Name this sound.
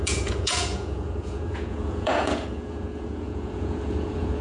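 food processor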